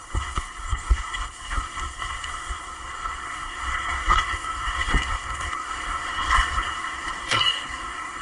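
Mountain bike rolling fast down a rough dirt trail, heard from a camera riding on it: a steady low rumble with scattered knocks and rattles over bumps, and one sharp, loud knock about seven and a half seconds in.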